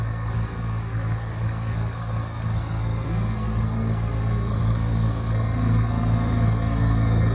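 Kubota LX3310 compact tractor's three-cylinder diesel engine running steadily under load, driving its front-mounted snowblower through fresh snow. It is a steady low drone that grows louder as the tractor approaches.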